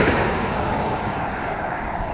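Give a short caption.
A vehicle passing by.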